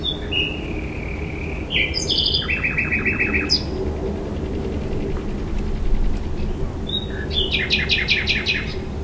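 Nightingale singing two phrases. Each opens with a few thin whistled notes and breaks into a fast trill of repeated notes. The first trill comes about two and a half seconds in and the second near the end, with a faint steady hum underneath.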